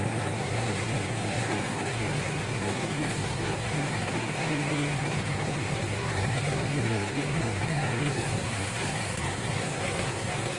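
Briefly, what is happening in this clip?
Band sawmill running, its blade cutting lengthwise through a teak log: a steady low machine hum under the even rushing noise of the blade in the wood.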